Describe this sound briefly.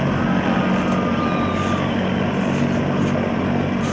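Turbine helicopter running on the ground.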